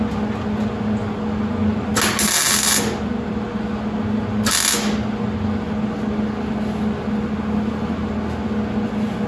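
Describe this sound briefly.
Welder tacking a sheet-steel patch panel into a car's rusted floor pan.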